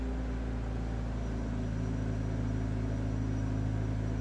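Large counterbalance forklift's engine running steadily.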